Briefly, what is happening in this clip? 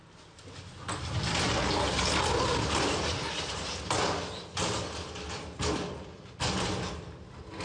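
Dump truck tipping a load of granite boulders.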